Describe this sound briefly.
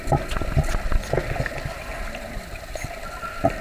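Muffled underwater sound picked up by a submerged camera.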